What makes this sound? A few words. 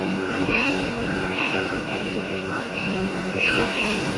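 frog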